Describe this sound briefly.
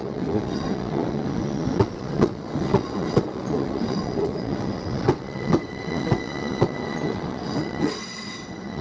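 Class 377 Electrostar electric multiple units pulling out over pointwork: wheels clicking sharply over rail joints and points, with high wheel squeal coming and going on the curves.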